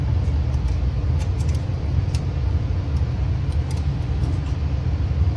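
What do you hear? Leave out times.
A few light, irregular metallic clicks as a steel pin punch and the small parts of a rifle trigger group are handled and worked into line, over a steady low hum.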